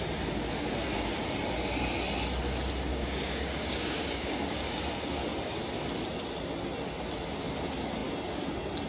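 Remote-controlled electric caravan mover running, its motor-driven rollers turning the caravan's wheels: a steady mechanical whir with a faint high whine over it.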